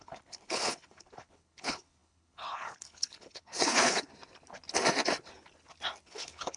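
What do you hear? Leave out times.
Close-up mukbang eating sounds: biting and chewing grilled chicken drumstick with mayonnaise, with many small wet mouth clicks and several louder, longer noisy bursts.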